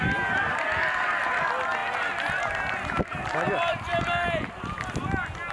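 Several voices shouting and calling at once from players and spectators at a rugby game, with one sharp knock about three seconds in.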